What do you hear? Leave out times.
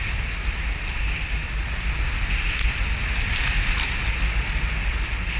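Wind rushing over the microphone of a camera on a paraglider in free flight.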